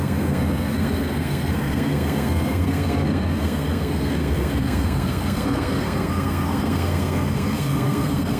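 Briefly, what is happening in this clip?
Class 142 Pacer railbus running, heard from inside: a steady rumble of engine and wheels on the track.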